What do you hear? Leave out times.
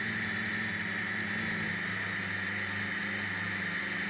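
Multirotor drone's electric motors and propellers running in flight, heard close up from the camera mounted on the drone: a steady, loud hum with a high buzz.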